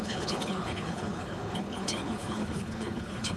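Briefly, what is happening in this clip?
Steady road and tyre noise inside the cabin of a 2011 VW Tiguan SEL 4Motion cruising at highway speed, an even hum with no sudden events.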